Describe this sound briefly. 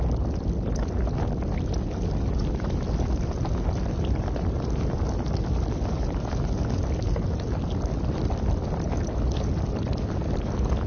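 Steady, even rushing water with a few faint crackles, unchanging throughout.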